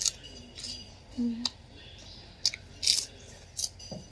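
A crisp fried chip being bitten and chewed close to the microphone: a series of sharp, dry crunches.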